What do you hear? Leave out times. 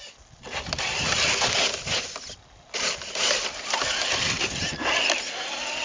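Traxxas TRX-4 RC crawler on a 3S battery driving in bursts of throttle, its electric motor and drivetrain whirring and its tyres churning through slushy snow as it climbs a snowbank.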